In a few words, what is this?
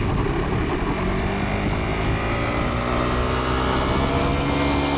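motorcycle engine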